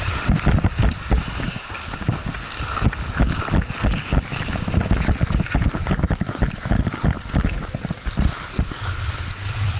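Ice hockey skates scraping and carving on the ice as the player wearing the camera skates and handles the puck. Rapid, irregular knocks and rumbles from movement and wind on the body-worn microphone sit over a steady hiss.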